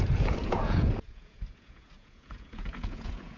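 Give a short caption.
Mountain bike descending a rocky trail.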